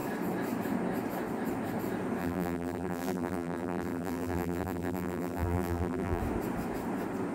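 A coloured pencil scratching back and forth on paper clipped to a clipboard, in steady shading strokes. A few low thumps come about five and a half seconds in.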